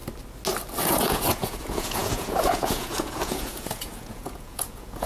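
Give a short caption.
Knife slitting the packing tape on a cardboard parcel: faint scratching and scraping with a few sharp clicks.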